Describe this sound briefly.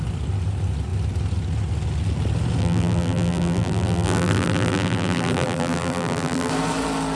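A dragster and a Camaro drag car running their engines on the starting line.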